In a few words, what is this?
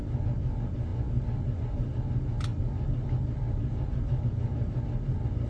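background hum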